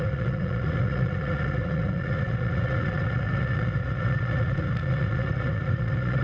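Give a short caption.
Triumph Thunderbird Storm's parallel-twin engine running steadily at cruising speed, its pitch holding nearly even.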